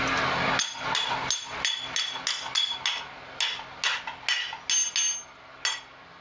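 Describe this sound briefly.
Hand hammer striking a red-hot steel bar held in tongs on an anvil, bending it around a pipe mandrel.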